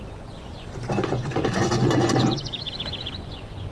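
A second and a half of clattering, rattling handling noise, then a small bird's quick trill of about ten short, high chirps.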